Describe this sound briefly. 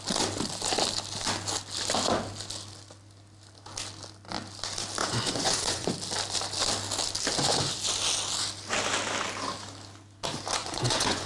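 Trading-card packaging being torn open and handled: Panini Prizm World Cup Breakaway boxes ripped open and foil card packs crinkling, in irregular bursts with a few short pauses.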